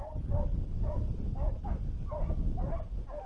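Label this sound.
hound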